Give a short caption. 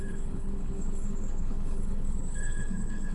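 A vehicle's engine running steadily as it drives slowly down a narrow lane, with road noise.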